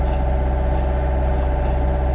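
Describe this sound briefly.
Hyundai mini excavator's diesel engine running steadily close by, with a steady whine over the engine drone as the hydraulic boom and bucket are swung into position.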